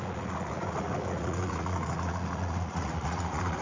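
Drag-race car engines idling steadily during their morning warm-up, a low, even engine note.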